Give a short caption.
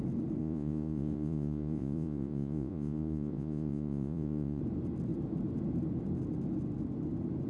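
Steady low rumble inside the cabin of a Boeing 737-800, the noise of its CFM56 turbofan engines, unchanging throughout.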